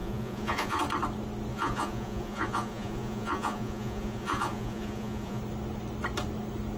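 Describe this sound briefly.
Keys on a Kaypro II keyboard being pressed in scattered single clicks as a game is played.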